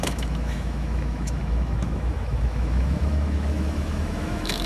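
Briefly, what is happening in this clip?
Boat engine running steadily with wind and water noise.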